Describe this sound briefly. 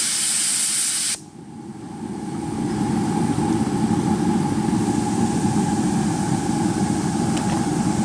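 Live-steam miniature locomotives hissing steam steadily, with a hum underneath.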